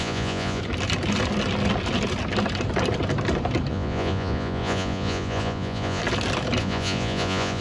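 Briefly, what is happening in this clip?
Hail falling: a faint, dense pattering of many hailstones ticking against the window glass, swelling and easing in waves.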